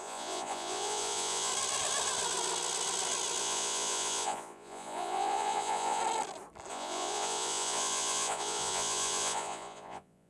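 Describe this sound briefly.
Electric motor and gears of an RC Mustang car whining as it drives, the pitch rising and falling with the throttle in repeated surges.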